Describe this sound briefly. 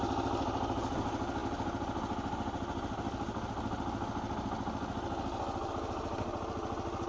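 Motorcycle engine running at a steady idle.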